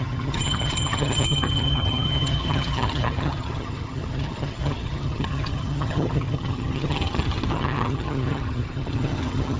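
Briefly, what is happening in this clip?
Mountain bike riding on dirt singletrack heard from a camera on the rider: wind buffeting the microphone and tyres rumbling over the trail.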